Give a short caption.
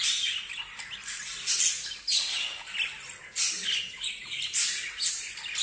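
Budgerigars chattering in a rapid, unbroken run of high squawks and chirps: the excited courtship chatter of a male budgie mating.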